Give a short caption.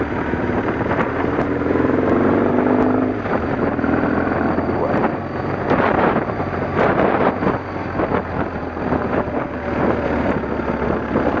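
An engine running steadily.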